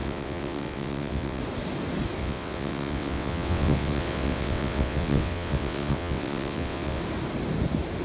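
Sea surf breaking and washing over a rocky shore, with wind buffeting the microphone. The surf swells louder about three and a half to five and a half seconds in as a wave breaks.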